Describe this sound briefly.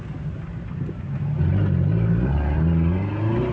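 Turbocharged 250 hp Audi A3 engine on the move.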